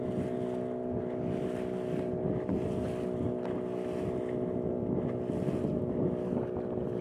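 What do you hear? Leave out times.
A small fishing boat's motor running steadily while the boat is under way, with wind buffeting the microphone.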